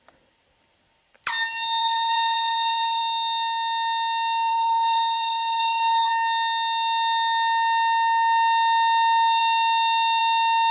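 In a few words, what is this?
horn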